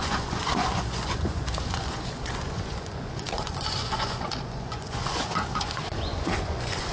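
Raw chicken pieces being pressed into breadcrumbs on a stainless steel tray: the crumbs crunch and rustle under the hands. Three sharp knocks come about 0.5, 3.5 and 6.5 seconds in as coated pieces are set down on the metal; the first is the loudest.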